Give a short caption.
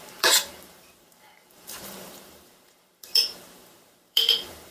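Metal spoon scooping and scraping thick strawberry jam in a stainless steel pot, with about five sharp clinks of the spoon striking metal or the glass jar.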